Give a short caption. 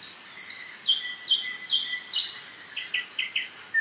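Songbird singing: varied phrases of fast trills and repeated high chirps, broken by a few short pauses.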